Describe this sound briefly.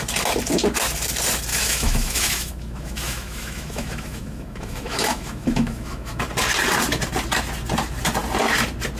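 Trading card box and packs being opened by hand: scattered tearing and crinkling of pack wrappers, with sharp taps and clicks of cards and cardboard.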